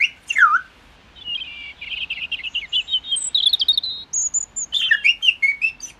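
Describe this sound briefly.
Short bursts of chirping, warbling bird-like whistles with brief pauses between them: a man imitating birdsong, trading calls with songbirds.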